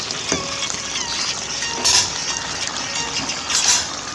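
A pan of vegetable curry bubbling at a simmer, with a sharp clink about half a second in and two short louder rushes, about two and four seconds in, as Malabar spinach (pui shak) leaves are dropped into the pan.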